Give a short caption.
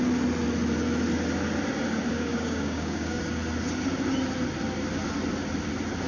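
Long-reach hydraulic excavator working, its diesel engine running steadily under load.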